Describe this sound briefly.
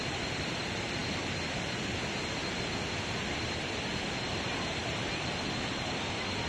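Steady rushing noise of a large waterfall, even and unbroken.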